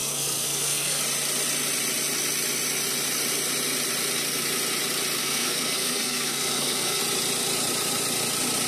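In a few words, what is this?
bandsaw mill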